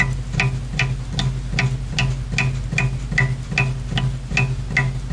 Sound effects > Objects / House appliances
Continuos rhythmic water drop
This was a water drop in my sink, it made a curious rhythmic sound so I recorded it.